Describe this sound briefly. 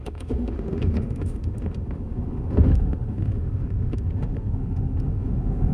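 Bass boat's outboard motor running under way.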